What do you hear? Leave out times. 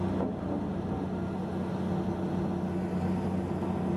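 Liebherr R954C high-reach demolition excavator's diesel engine running steadily under hydraulic load, its pitch dipping briefly now and then, with a few faint knocks of concrete being crushed.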